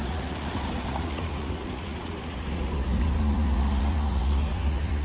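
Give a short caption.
Downtown street traffic with heavy vehicles.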